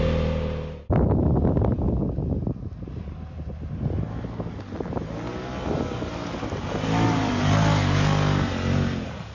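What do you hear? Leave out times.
2021 Polaris RZR Pro XP's turbocharged 925 cc twin-cylinder engine under throttle in low range on sand.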